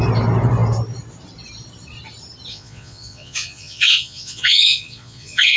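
Asian pied starlings (jalak suren) calling: three short, harsh calls in the last two seconds, each under half a second. A steady low hum runs underneath and stops about half a second in.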